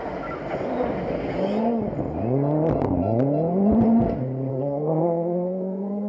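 Rally car engine passing at speed: the revs swoop up and down sharply several times, with a few short cracks. Then the engine pulls away, its pitch climbing steadily, with one gear change near the end.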